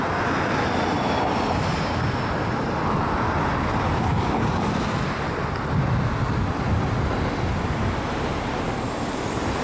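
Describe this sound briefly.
City road traffic: a steady rush of passing cars that swells as vehicles go by.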